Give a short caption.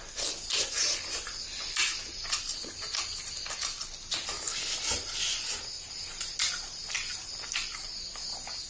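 Close-up eating sounds: irregular wet smacks and clicks of chewing a mouthful of fish curry and rice eaten by hand.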